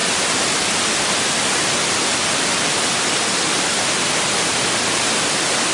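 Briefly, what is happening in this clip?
A steady, even hiss of noise that never changes, with no other sound standing out of it.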